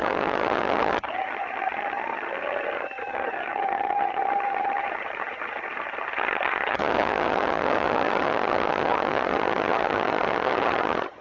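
FM amateur-radio transceiver's speaker hissing with receiver noise as the ISS downlink signal fades out, with faint wavering tones in the hiss for a few seconds and two sharp clicks. The hiss cuts off suddenly near the end as the squelch closes.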